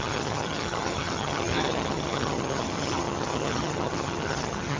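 Breaking surf and wind noise, with a low steady hum that fades out about four seconds in.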